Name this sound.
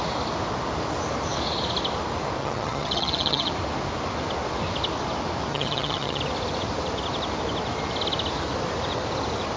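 bird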